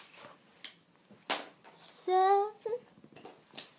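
Light knocks and rustles of shoes being pulled on by hand, with a sharp breathy burst and then a girl's short vocal sound of effort a little past halfway, the loudest sound.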